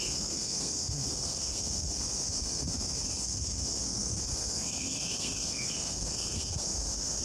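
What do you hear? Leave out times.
A steady high-pitched insect drone, like crickets.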